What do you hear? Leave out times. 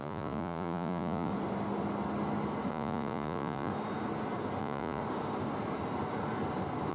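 Running noise inside a VGF Pt-type tram in motion: a continuous rumble of wheels on the rails.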